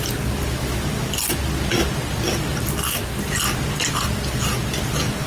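Potato chips being bitten and chewed: a run of short, crisp crunches, starting about one and a half seconds in.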